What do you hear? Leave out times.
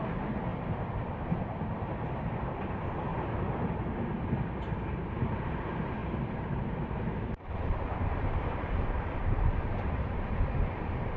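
Running noise of a moving passenger train heard from an open coach doorway: a steady rumble of wheels on rail with rushing air.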